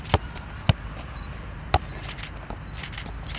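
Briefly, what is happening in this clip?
Football bouncing off a player's head during keepy-uppy: a few sharp knocks at uneven intervals.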